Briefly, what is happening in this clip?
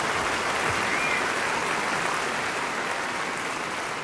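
Steady rushing noise like surf or running water.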